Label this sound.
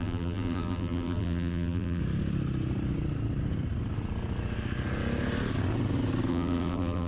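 dirt bike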